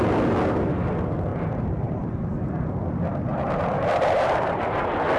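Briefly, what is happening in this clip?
Loud jet noise from an F-16 Fighting Falcon flying a display pass.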